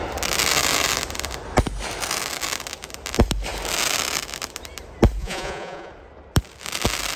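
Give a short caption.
350-gram consumer firework cakes firing.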